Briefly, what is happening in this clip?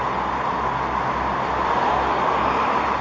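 Taiwan High Speed Rail 700T trainset rolling slowly out of the depot, a steady running noise with no distinct rise or fall.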